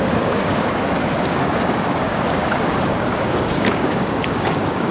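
Surf washing in over a flat sand beach: a steady hiss of shallow waves and foam, with a few faint ticks, which cuts off suddenly near the end.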